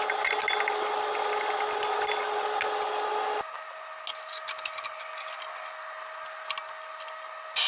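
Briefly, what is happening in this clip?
Sharp, irregular clicks and knocks of hands, a clamp and tools working a wooden bowl blank at a wood lathe, over a steady hum.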